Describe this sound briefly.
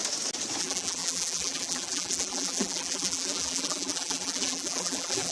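Steady hiss of water jets from the fishing boat's spray pipes hitting the sea surface, like heavy rain, mixed with splashing where tuna are being hooked at the side.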